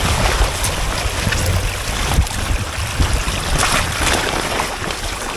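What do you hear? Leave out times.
Wind buffeting the microphone over a steady wash of rain and running water, with scattered sharp splashes or footfalls.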